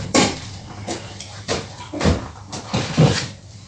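Handling noise: a man moving about and picking things up, giving several scattered knocks and clunks. The sharpest knock comes about a third of a second in.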